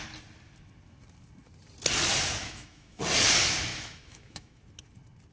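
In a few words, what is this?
hiss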